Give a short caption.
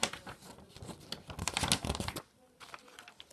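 Sheets of paper rustling and crinkling as they are handled and moved, in irregular bursts.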